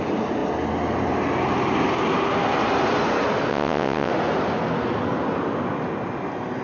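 Diesel garbage truck passing close by: engine and tyre noise building to a peak about two to three seconds in, then slowly fading. A tractor-trailer rolls past near the end.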